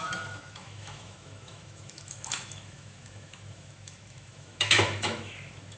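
Hot oil dripping and crackling off freshly fried samosas held in a wire skimmer over the frying pan, scattered small ticks with one louder burst about four and a half seconds in.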